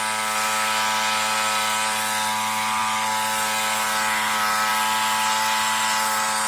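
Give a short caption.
Frontier OS27 portable bandsaw mill running: its small gasoline engine drones steadily while the band blade cuts a white pine log.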